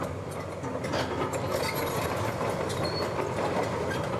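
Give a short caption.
Cat 329E hydraulic excavator's diesel engine running under load while its demolition crusher jaws bite into and tear at a concrete-block and steel building, with scattered cracks, crunches and metal clanks of breaking masonry and debris.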